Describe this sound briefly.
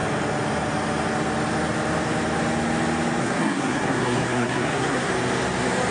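Lada car engine running under throttle in third gear, spinning a jacked-up rear wheel with a studded tyre: a steady engine drone with wheel and driveline noise that grows gradually louder as the revs are brought up.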